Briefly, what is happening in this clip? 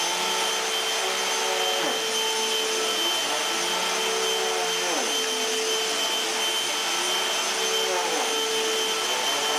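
Dirt Devil ReAction D2 bagless upright vacuum cleaner running steadily on carpet: a constant motor whine and rush of air.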